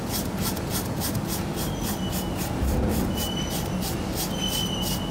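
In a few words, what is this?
paintbrush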